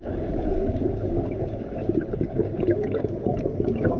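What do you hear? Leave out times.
Muffled underwater water noise picked up through a GoPro's waterproof housing: a steady low rumble and swish.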